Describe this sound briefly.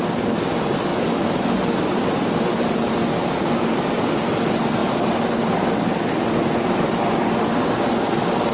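Steady rush of a waterfall.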